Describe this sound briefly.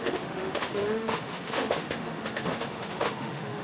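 Airliner cabin noise: a steady hiss and hum with frequent sharp clicks and knocks scattered through it.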